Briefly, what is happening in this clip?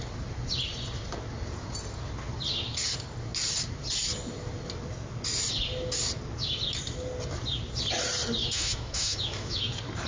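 Aerosol spray-paint can spraying in short hissing bursts, often two or three in quick succession, with pauses between.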